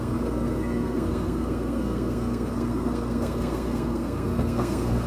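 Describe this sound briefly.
Steady low background hum of an indoor room, with a faint constant tone and a few light clicks.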